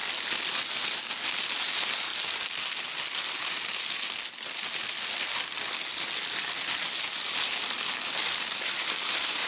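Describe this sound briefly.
Thin plastic bag film crinkling and rustling continuously, a dense spray of fine crackles that rises and falls only a little.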